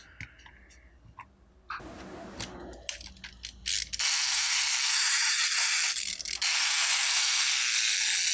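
Plastic toy penguin's internal mechanism running with a loud, steady mechanical noise, starting about three and a half seconds in and cutting out briefly near the end before starting again. Before it, a few light clicks of plastic toys being handled.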